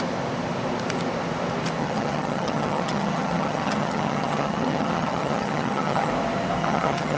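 C-Train light-rail car heard from inside as it rolls out of a station: steady running noise of the car on the track, with a few faint brief tones and scattered light ticks.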